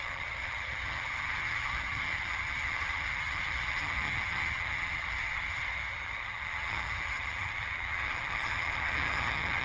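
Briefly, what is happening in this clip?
Steady rush of wind on the microphone with longboard wheels rolling on asphalt, a downhill skateboard running at speed.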